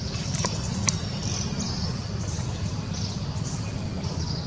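Outdoor ambience: short high chirps repeating every half second or so over a steady low rumble, with a few sharp clicks in the first second or so.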